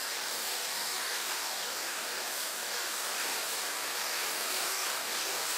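A large mass of burning matchsticks: a steady, even hiss of flame.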